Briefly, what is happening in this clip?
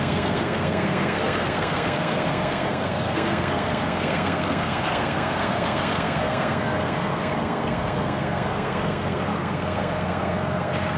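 Heavy diesel engine of a demolition excavator running steadily.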